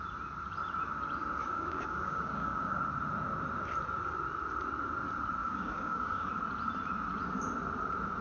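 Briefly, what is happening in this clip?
Chorus of Brood X periodical cicadas: a steady, unbroken drone held at one pitch, over a low rumble.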